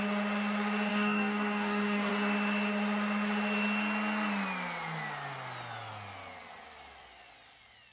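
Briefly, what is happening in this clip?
Erbauer ERO400 400 W random orbital sander on full speed with a 60-grit disc, giving a steady motor hum and sanding hiss against painted wood.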